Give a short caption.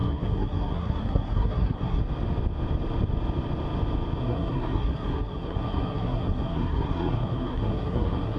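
Motorcycle engine running under way, with steady wind rush on the microphone.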